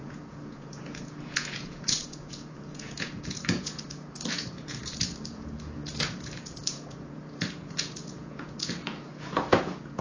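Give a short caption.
Irregular clicks and crackles of a thin pry tool and fingers working at the glued-in battery of an opened smartphone, whose pull tabs have broken so the battery will not come out.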